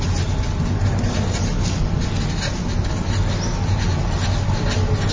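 A pen writing by hand on paper, scratching in many short strokes as letters are formed, over a faint low hum.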